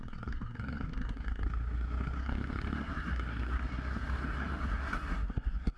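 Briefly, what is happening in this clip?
Yamaha XT 660X single-cylinder four-stroke engine breathing through Leo Vince aftermarket exhausts, accelerating away out of a roundabout with its note climbing.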